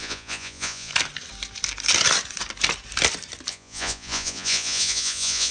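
Yu-Gi-Oh blister pack and foil booster pack wrapper crinkling and crackling in the hands as the pack is taken out and opened, in irregular bursts.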